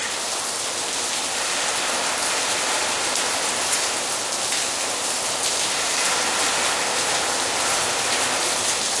Mild Rain ambience edlarez vsnr